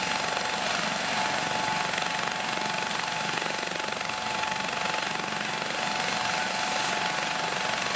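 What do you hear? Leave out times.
AS 365 Dauphin twin-turbine helicopter ground-running on the pad with its rotors turning: steady rotor and engine noise with a high turbine whine.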